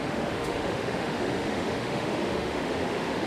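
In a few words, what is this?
stream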